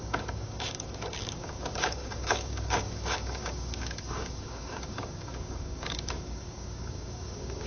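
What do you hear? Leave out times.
Ratchet wrench clicking as it tightens a nut onto a threaded battery power-post stud.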